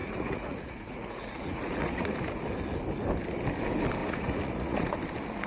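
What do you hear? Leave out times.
Hardtail mountain bike descending a dirt trail: tyres rumbling over loose dirt, small rattling clicks from the bike over bumps, and wind on the microphone.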